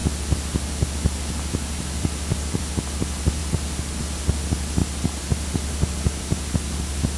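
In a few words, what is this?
electrical hum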